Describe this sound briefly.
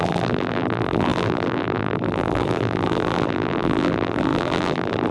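Monster Jam truck's supercharged V8 revving hard, its pitch rising and falling again and again as the truck drives and pops a wheelie on the dirt.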